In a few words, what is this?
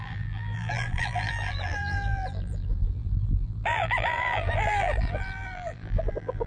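rooster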